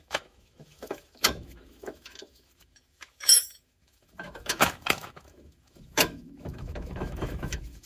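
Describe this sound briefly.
Socket tool undoing the two 17 mm strut-to-knuckle bolts on a Nissan Micra K11's front suspension, and the bolts being pulled out: irregular bursts of metallic clunking and rattling, with clicks and tool clatter between them.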